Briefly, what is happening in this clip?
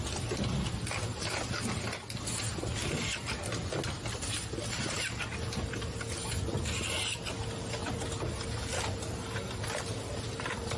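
Automated PCB glue-dispensing and conveyor line running: a steady machine hum with frequent clicks and knocks.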